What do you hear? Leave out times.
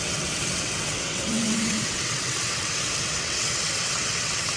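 Steady sizzling hiss of cauliflower, potato and chicken cooking in an aluminium pot.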